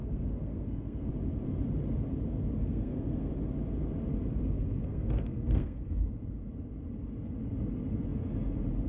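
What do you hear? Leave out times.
Steady low rumble of a car driving along the road: engine and road noise, with a few brief knocks now and then.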